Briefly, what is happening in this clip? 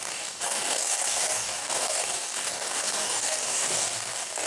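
Clear plastic wrapping being torn and pulled off a nylon tool pouch by hand, crinkling and crackling.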